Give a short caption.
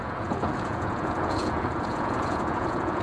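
Steady road and engine noise heard from inside a moving car.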